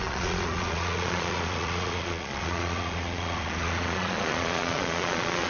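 Backhoe loader's diesel engine running under load as it works its front bucket in dirt, the engine pitch shifting a few times, with a couple of short beeps about a second and two and a half seconds in.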